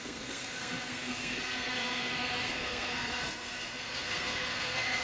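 Freight train cars rolling past: a steady rush of wheel and rail noise, with thin steady squealing tones over it.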